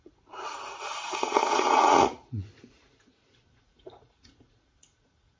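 A slurping sip of coffee lasting about two seconds and growing louder, followed by a few faint mouth clicks.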